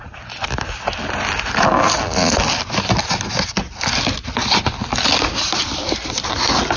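Hot Wheels blister pack being torn open by hand: cardboard card ripping and plastic bubble crackling, with a few sharp clicks as it comes apart.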